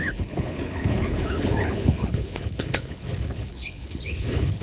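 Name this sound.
puppies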